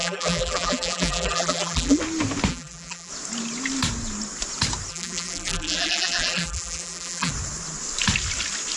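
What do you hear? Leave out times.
Water splashing and trickling as things are washed by hand beside a plastic bucket and a steel pot, with many short knocks and clunks of the vessels.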